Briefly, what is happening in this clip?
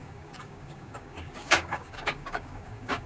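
Irregular sharp clicks and knocks of an induction cooker's plastic top panel being handled and set back onto its base, over a faint steady low hum.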